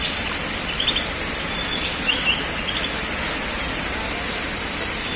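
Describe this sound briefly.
A steady, high-pitched chorus of insects.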